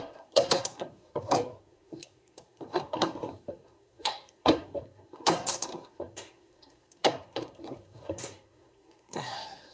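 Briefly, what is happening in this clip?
Hand socket ratchet clicking in quick runs with brief pauses as it is worked back and forth on the mounting bolts of a motorcycle gas tank's fuel sending unit plate.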